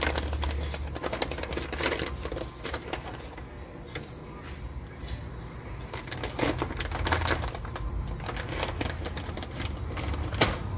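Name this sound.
plastic bag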